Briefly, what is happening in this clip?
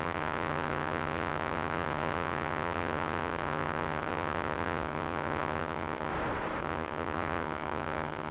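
Steady rush of wind and the electric motor and propeller of a HobbyZone Super Cub RC plane in flight, heard from the camera mounted on the plane. The motor is a Turnigy XP 3536 brushless outrunner and gives a faint steady whine.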